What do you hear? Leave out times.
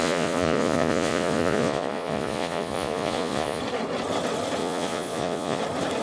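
Pedal-operated rice thresher, its treadle-driven spiked drum spinning with a steady whirring rattle as rice bundles are held against it to strip off the grain.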